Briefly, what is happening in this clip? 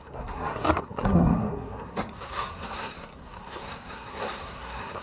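Rummaging through a dumpster: bags and packaging rustling and scraping in irregular bursts.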